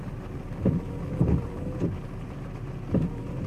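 Steady low engine rumble inside an idling pickup truck's cabin, with a faint steady hum and a few short, soft low thumps at irregular times.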